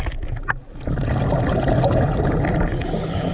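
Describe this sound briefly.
Muffled underwater rumble of moving water against a camera's waterproof housing.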